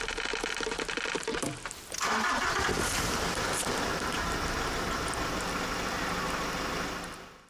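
A car engine starting: rapid rhythmic cranking for the first second and a half, then it catches with a sudden burst about two seconds in and runs steadily, fading out near the end.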